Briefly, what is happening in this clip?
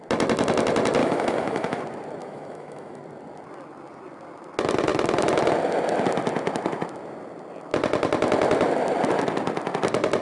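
A steady low drone, from a distant helicopter, slowly fades.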